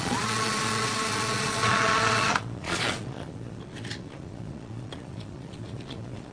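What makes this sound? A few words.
drill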